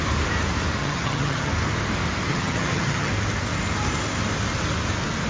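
Steady low rumble of outdoor background noise with a faint hiss above it, unbroken throughout.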